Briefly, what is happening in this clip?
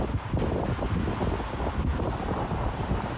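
Jet engine noise from a Southwest Boeing 737 on the airfield.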